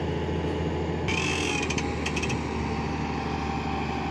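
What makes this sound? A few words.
tractor engine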